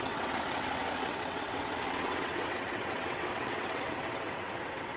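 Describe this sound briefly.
Pierce fire engine's diesel engine idling with a steady rumble and hiss.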